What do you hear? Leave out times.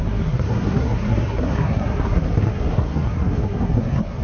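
Steady wind buffeting the microphone on a moving motorcycle, a dense low rumble with the bike's engine and road noise underneath.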